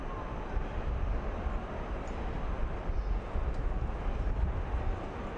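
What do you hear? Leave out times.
Railway station platform ambience: a steady rumble of distant trains and city noise, with wind buffeting the microphone.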